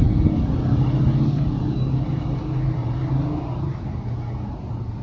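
Low engine rumble of road traffic, slowly fading.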